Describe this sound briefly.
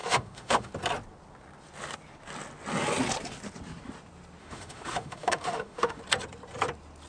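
A cut, rusty steel transmission cooler line being worked free from under a truck, clicking, knocking and scraping against the frame and nearby parts in irregular bunches.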